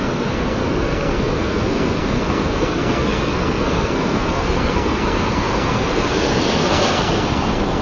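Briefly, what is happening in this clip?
Sea surf washing steadily onto a beach.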